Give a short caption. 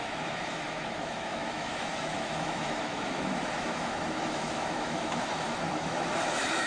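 An off-road 4x4's engine running steadily.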